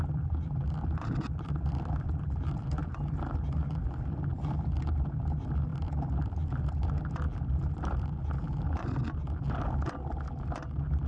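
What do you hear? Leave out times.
A road bike rolling over asphalt, heard through a camera mounted low beside the wheel: a steady, deep rumble of wind and road noise on the microphone, broken by frequent small knocks and rattles from bumps in the surface.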